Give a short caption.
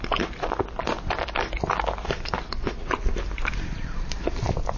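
Close-miked eating of a frozen ice cream cake: crunchy, crackling bites and chewing in several bouts of mouthfuls.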